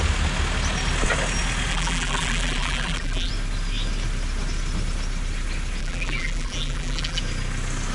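Safari vehicle's engine running steadily at low speed or idle, a constant low rumble, with a few short bird chirps over it in the second half.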